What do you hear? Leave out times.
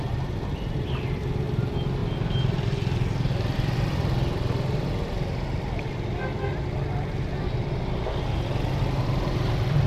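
Motor scooter engine running steadily at low speed.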